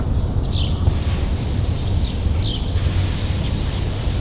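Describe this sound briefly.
A caged bird chirping softly in short calls.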